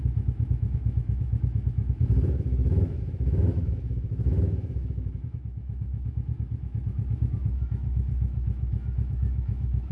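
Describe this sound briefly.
First-generation carbureted Kawasaki Ninja 250 parallel-twin engine running on the stand during a warm-up, held at light throttle around 2,000 rpm.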